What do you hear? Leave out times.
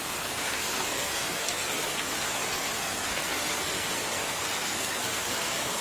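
Heavy rain falling in a steady downpour, with water pouring off the edge of a roof.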